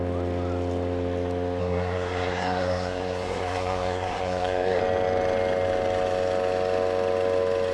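Radio-controlled tow plane's engine and propeller at full throttle, holding a steady pitch while towing a scale glider off the ground and into the climb.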